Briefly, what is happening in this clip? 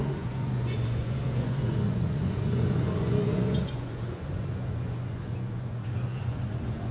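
Tuk-tuk engine heard from on board, running continuously through traffic and revving up in pitch several times as it accelerates, with a noisy background of surrounding traffic.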